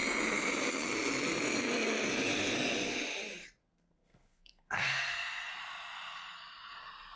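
Loud, drawn-out slurping from a person's mouth, twice: one run of about three and a half seconds that cuts off abruptly, then after a second of silence another that trails off.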